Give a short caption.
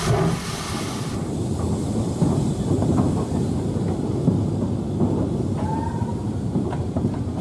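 Model steam locomotive, a Hornby BR Standard 2MT, hauling goods wagons on a model railway: steam hiss and chuff with wheels rolling and squealing on the track.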